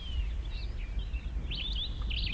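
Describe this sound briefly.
Many small birds chirping and twittering in quick, overlapping calls, over a steady low rumble.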